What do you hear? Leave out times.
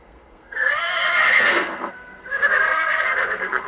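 Wild stallions squealing as they fight.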